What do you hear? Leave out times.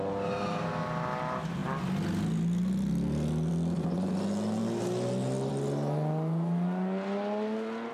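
Engines of 1950s open sports racing cars accelerating hard through the gears. The pitch climbs and drops back at each upshift, over and over.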